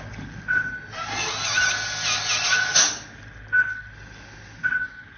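A veterinary dental handpiece runs briefly in short spells during scaling and polishing of the dog's teeth, with a longer hiss near the middle. Under it, an anaesthetic monitor beeps steadily about once a second.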